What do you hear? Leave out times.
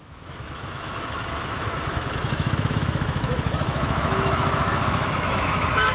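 Motor vehicle engine running close by with a steady low pulse.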